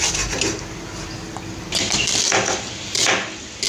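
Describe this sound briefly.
Large kitchen knife chopping garlic and shallots on a wooden cutting board.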